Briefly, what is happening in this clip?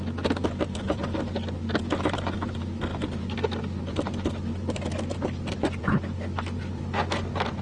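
Hard plastic RC truck body parts being handled and screwed together: scattered small clicks, taps and rattles as the pieces are positioned and a small screwdriver drives screws into them, over a steady low hum.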